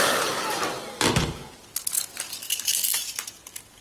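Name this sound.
hair dryer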